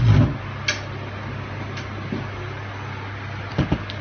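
Handling noise from the snow machine's plastic pipe housing being moved and knocked on a workbench: a heavy thump at the start, a couple of sharp clicks, and two quick knocks near the end, over a steady low hum.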